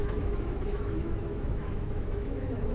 tokyo, airport, moving staircase
At the Narita Airport Terminal 2 - a repeated automatic female voice announcement at the moving staircase.
Voices of passing by passengers.
international city scapes - topographic field recordings and social ambiences
28 June 2011, 18:22